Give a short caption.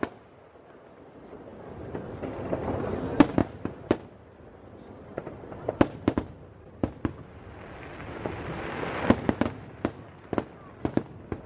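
Aerial firework shells bursting in a long irregular series of sharp bangs, some much louder than others, with swelling rushing noise that builds between the bursts.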